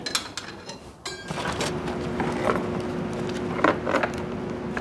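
Small clicks and knocks of metal tools and parts being handled, with a quick rattle of ticks. About one and a half seconds in, a steady mechanical hum starts and carries on, with a few more taps over it.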